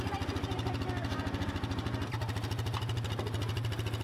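Side-by-side utility vehicle's engine idling with a steady, even pulsing hum.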